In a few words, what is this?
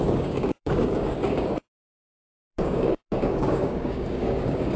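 noise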